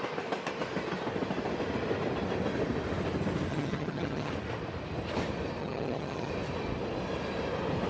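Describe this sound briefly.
Freight cars of a fast train rolling past close by: steel wheels on the rails give a steady rolling rumble with clattering clicks.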